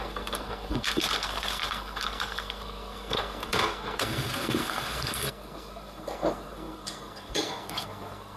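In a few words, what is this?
butane torch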